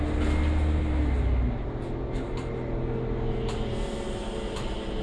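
Irisbus Citelis city bus's natural-gas (CNG) engine running under way, heard from inside the passenger cabin with road noise. A deep engine drone falls away about one and a half seconds in, leaving a lower hum. A few light clicks and rattles come through.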